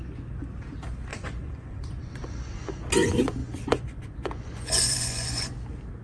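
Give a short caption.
Transmission fluid being hand-pumped from the bottle up a hose into the transmission fill hole.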